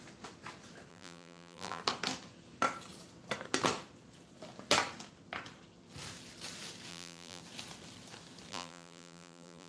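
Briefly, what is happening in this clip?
Kitchen sink in use: tap water running in uneven spells, with dishes and utensils knocking and clinking against each other and the sink.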